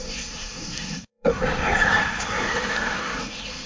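A rooster crows once, loudly, right after a brief dropout in the audio, the call fading away over about two seconds. Faint small-bird chirps come before it.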